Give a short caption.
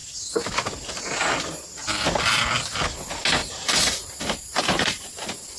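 Footsteps climbing bamboo steps and crossing a slatted bamboo floor, with rustling.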